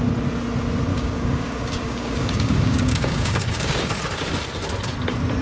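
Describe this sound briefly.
Wheel loader tipping a bucket of small rocks and dirt into a truck's tipper trailer.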